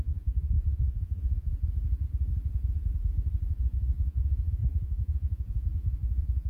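Muffled, uneven low rumble and thumping of handling noise on a phone's microphone, with one sharp knock about four and a half seconds in.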